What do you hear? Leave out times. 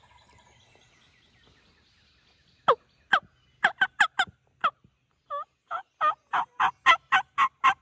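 Hen turkey yelping from a hunter's turkey call.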